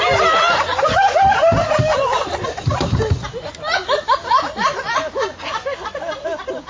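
An audience laughing, with scattered voices, fading over several seconds. A few dull low thumps come in the first few seconds.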